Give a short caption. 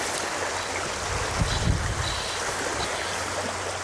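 Steady rush of river water flowing over a riffle.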